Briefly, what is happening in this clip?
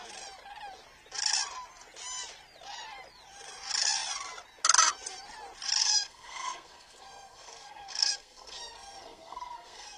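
A large flock of common cranes calling.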